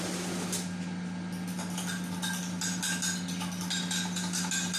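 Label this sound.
fork and bowl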